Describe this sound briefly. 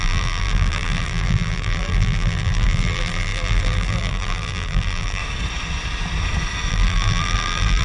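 Electric dirt bike motor whining as it climbs a dirt trail, its pitch rising and falling with the throttle. Under it is heavy wind buffeting on the microphone and tyre rumble on the dirt.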